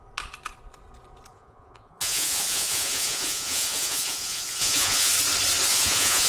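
A few sharp clicks and knocks. Then, about two seconds in, water starts rushing from a tap into a bathtub, and it gets louder about four and a half seconds in.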